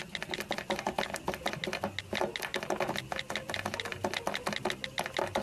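Rapid typing: a steady run of quick key clicks, several a second.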